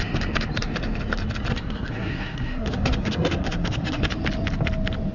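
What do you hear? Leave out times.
Paintbrush dabbing and scrubbing liquid waterproofing coating into fibreglass mesh over roof tiles: a quick, continuous run of scratchy brush strokes.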